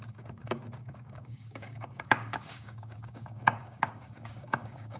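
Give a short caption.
Screwdriver backing the screws out of a plastic air filter box lid: scattered irregular clicks and scrapes of the tool and screws against the plastic, over a steady low hum.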